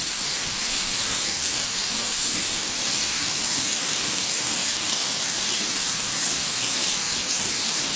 Water gun garden hose